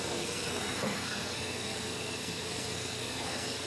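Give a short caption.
Hurco VMX30U five-axis CNC machining center running: a steady hum and whine from its spindle and axis drives as it mills a metal part and tilts its trunnion table.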